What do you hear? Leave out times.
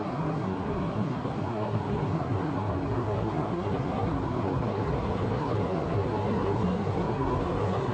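Boeing 787-8 jet engines spooled up for takeoff: a steady rushing roar that slowly grows louder.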